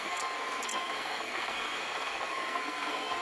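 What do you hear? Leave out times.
Car interior sound while driving in rain, played back sped up, so the engine and road noise become a steady high whine that drifts slowly up and down in pitch over a hiss.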